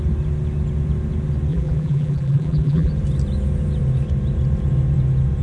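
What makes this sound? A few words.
boat motor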